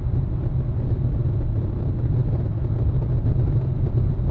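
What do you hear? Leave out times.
Steady low rumble of wind buffeting the outdoor nest-cam microphone, easing briefly a few times.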